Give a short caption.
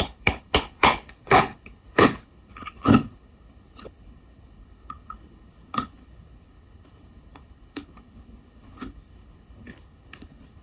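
Slime being handled and mixed by hand: scattered short, sticky clicks and pops.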